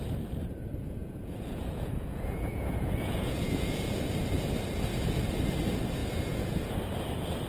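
Airflow of a paraglider in flight rushing over the camera microphone: a steady low wind rumble, the relative wind of the glider's forward speed.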